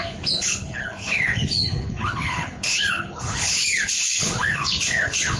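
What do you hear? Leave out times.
A caged male samyong, a leafbird, singing without pause: a fast, unbroken string of short, sharp notes, each sweeping down in pitch. A steady low hum runs underneath.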